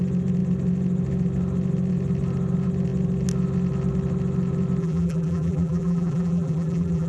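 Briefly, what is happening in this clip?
Steady drone of a light aircraft's engine and propeller in cruise, heard inside the cabin, holding an even pitch throughout.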